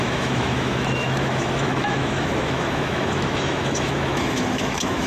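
Steady rushing outdoor background noise with a faint low hum that fades about four seconds in, and a few sharp clicks near the end.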